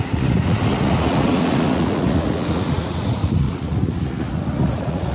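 Wind buffeting the phone's microphone: a loud, steady rush with a ragged low rumble.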